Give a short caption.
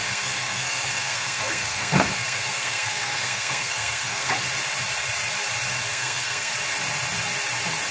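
Steady hiss of steam from pots cooking on a stovetop, with a few light knocks.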